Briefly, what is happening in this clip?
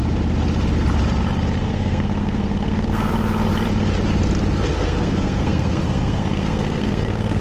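Honda Africa Twin motorcycle's parallel-twin engine running steadily while riding a dirt road, its note stepping in pitch a few times, over a constant wash of wind and road noise.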